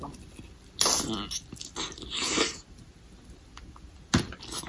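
A person biting and chewing a sauced chicken wing, heard as a few separate bursts of mouth noise, with one sharp click a little after four seconds in.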